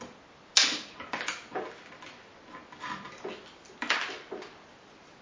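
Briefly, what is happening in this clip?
Irregular clicks and knocks of hands handling the opened Beolab 3 speaker's circuit boards, connectors and plastic housing.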